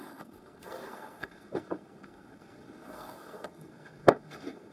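Wooden strips being handled and set down on a wooden workbench: soft rubbing and sliding, a couple of light knocks, and one sharp wooden knock about four seconds in.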